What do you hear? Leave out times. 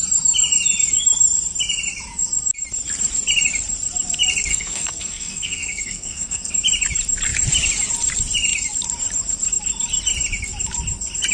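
Insects trilling steadily in a high, fast-pulsing buzz.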